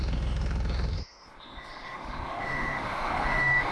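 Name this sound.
engine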